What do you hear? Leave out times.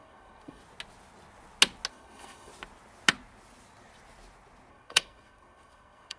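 Plastic airbox lid being pressed down onto its housing and its metal spring clips snapped shut.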